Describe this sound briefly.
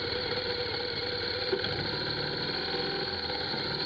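Motor vehicle on the move: steady wind and road rush with an engine running underneath.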